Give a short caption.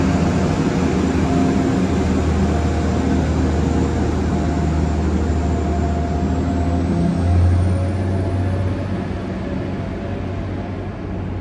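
Diesel train engine running as the train moves off, a thin whine slowly rising in pitch as it gathers speed, the sound fading gradually as it draws away.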